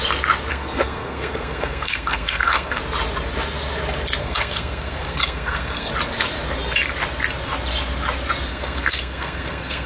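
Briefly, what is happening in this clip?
Close-miked chewing and biting of braised lu wei snacks such as chicken feet and beef skin: irregular sharp crunches and clicks throughout, over a steady low hum.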